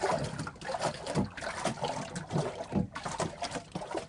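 Water sloshing and splashing in irregular surges in a clear acrylic wave tank as waves are pushed along it by hand with a wave-maker bar, rising and falling through a model oscillating-water-column chamber.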